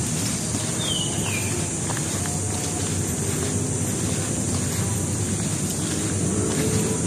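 Outdoor ambience after rain: a steady high insect drone over a low rumble, with two short falling bird chirps about a second in. Faint footsteps on wet pavement.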